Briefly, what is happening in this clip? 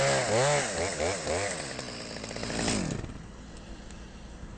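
Chainsaw revving hard in repeated bursts as it cuts ash limbs, its pitch rising and sagging under load.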